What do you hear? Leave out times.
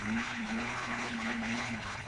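ATV engine revving up and down in repeated surges while splashing through shallow river water.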